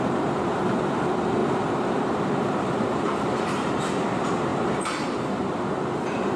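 WAP-7 electric locomotive standing at the coupling with a steady, loud running noise and a faint hum, with a few brief sharp sounds about three and four and a half seconds in.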